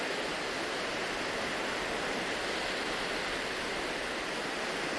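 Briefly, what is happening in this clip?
Small waves washing onto a sandy beach: a steady, even surf noise with no distinct crashes.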